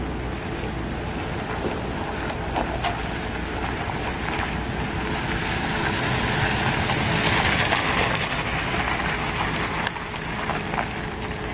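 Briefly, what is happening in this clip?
Pickup truck's 5.7-litre V8 running at a steady idle, its low hum under a loud rushing hiss, with a few sharp clicks.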